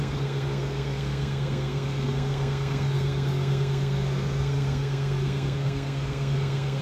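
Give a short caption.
Riehle hydraulic universal testing machine running with a steady low hum while it pulls an anchor bolt in a tensile test.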